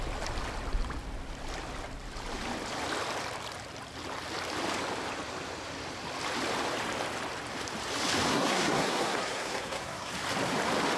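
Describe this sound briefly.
Sea waves washing in.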